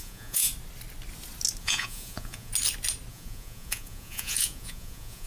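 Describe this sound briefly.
Sharp metallic clicks and clinks of a Gerda euro profile dimple lock cylinder being taken apart by hand, as the key is worked in the plug and the plug slides out of the housing.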